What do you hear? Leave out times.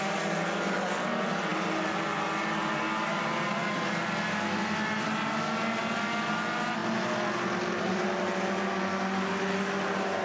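A pack of front-wheel-drive Stinger-class race cars at racing speed, several engines heard at once. They rev up and fall off in overlapping sweeps as the cars go down the straights and through the turns, making a steady, dense drone.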